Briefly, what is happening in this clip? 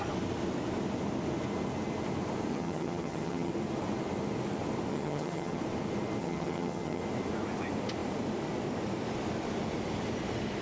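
Airbus A319 landing rollout heard from the cockpit.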